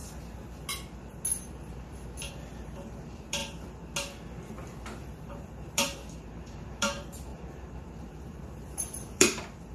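Table knife clicking and tapping against a butter dish and a glass baking dish as pats of butter are cut and set on the fish fillets: a scattering of separate sharp clicks, the loudest near the end, over a steady low hum.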